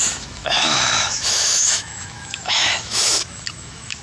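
A man's sharp hissing breaths, air sucked in and blown out in about five short bursts, followed near the end by a run of small mouth clicks and smacks: his reaction to the burn of the chili.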